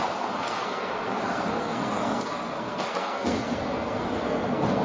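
Ice hockey play on a rink: a steady scraping rush of skates on the ice, broken by several sharp clacks of sticks, puck or boards.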